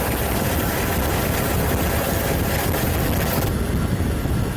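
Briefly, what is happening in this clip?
Helicopter in flight heard from on board: steady turbine whine and rotor noise.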